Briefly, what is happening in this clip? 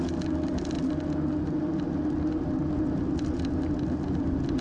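Bicycle rolling along a paved path, heard from a camera mounted near the front wheel: a steady tyre and road rumble with a hum that drifts slightly in pitch, and frequent light rattles and clicks.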